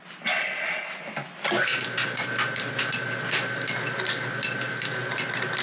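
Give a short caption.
A few knocks.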